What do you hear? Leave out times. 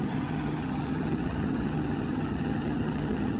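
Kobelco SK200 excavator's diesel engine running steadily at close range.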